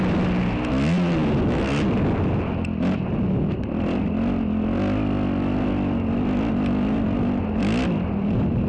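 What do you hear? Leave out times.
Dirt bike engine revving up and down, its pitch rising and falling again and again as the rider accelerates, shifts and backs off along a dirt track.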